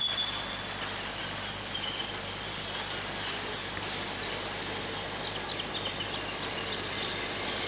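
Steady outdoor background hiss with faint, short bird chirps scattered through it.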